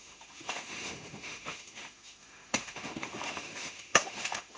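Rustling of plant stalks and dry leaves, broken by two sharp cracks, the louder one near the end, as thick green plant stalks are harvested by hand.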